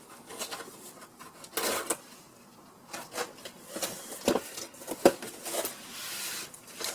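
Cardboard box being opened by hand: flaps pulled back and packaging handled, giving irregular rustles, scrapes and taps, with one sharp tap about five seconds in and a longer rustle around five and a half seconds in.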